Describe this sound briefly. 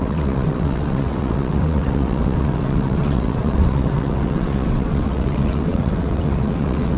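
Steady low motor rumble with a droning hum, unchanging throughout.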